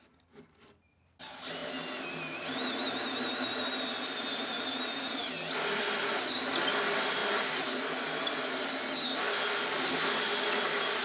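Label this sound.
power drill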